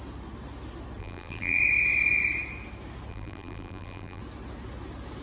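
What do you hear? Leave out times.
HST power car 43304's MTU V16 diesel engine idling with a steady low drone at a station stop.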